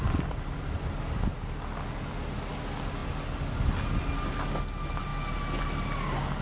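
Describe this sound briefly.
Steady low hum of an idling car engine, with faint high whistling tones coming and going and a few light clicks.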